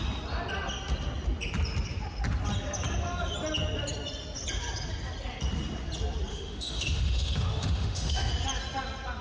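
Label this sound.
ball bouncing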